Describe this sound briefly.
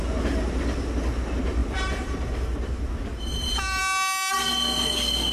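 Train running with a steady low rumble.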